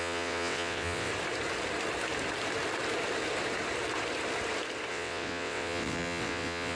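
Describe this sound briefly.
Heavy rain drumming steadily on a tin roof, with runoff pouring off the eaves and a low rumble underneath.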